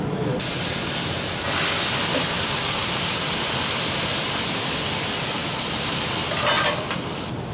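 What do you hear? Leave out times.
Wok cooking.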